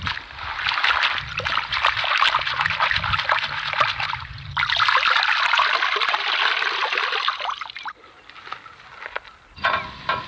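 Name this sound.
water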